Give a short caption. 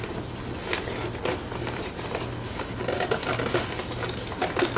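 Nylon suitcase lining rustling and crinkling, with small clicks and short rasps from a zipper pull being worked on the interior divider panel. The sounds come in scattered short clusters.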